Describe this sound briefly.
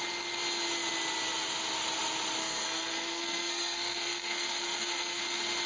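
Shop vac running with a steady whine, its hose held to the intake of a Lego four-cylinder vacuum engine to drive it on suction; the suction is a little too much for the engine.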